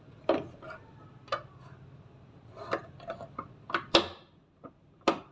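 Irregular hard plastic clicks and knocks as the door switch and its plastic actuator lever are handled and fitted in an Electrolux washing machine's top cover, the loudest knock about four seconds in.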